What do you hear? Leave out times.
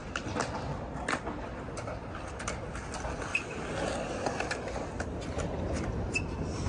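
Skateboard wheels rolling on concrete with a steady rumble, the rider pushing along, with several sharp clacks of boards striking the ground.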